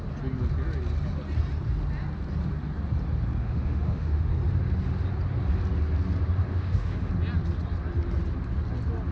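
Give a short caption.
Outdoor city street ambience: a steady low rumble with the voices of passers-by talking.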